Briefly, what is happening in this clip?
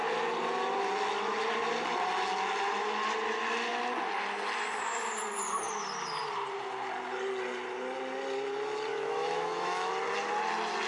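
Ferrari 458 and 488 Challenge race cars' V8 engines running hard on track, several at once. Their pitch climbs through the gears and drops on lifts and downshifts, over and over.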